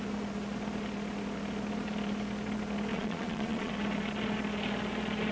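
Small bubble-canopy helicopter droning steadily: an even low hum with a hiss over it, with no breaks or changes.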